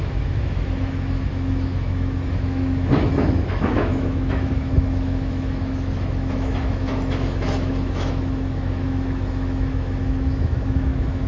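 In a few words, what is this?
truck on ramp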